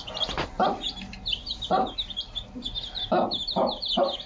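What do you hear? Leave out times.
Chickens clucking softly, with scattered short high chirps.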